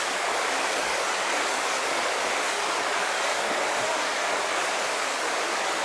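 Racing swimmers splashing through the water of an indoor pool hall, heard as a steady, even wash of noise.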